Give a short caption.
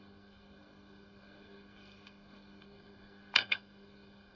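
Steady low hum of the Aiwa HS-T06 Walkman's cassette mechanism running on bench power.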